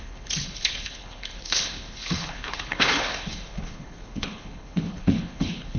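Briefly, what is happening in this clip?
Vinyl decal transfer tape being handled and pressed onto a wall.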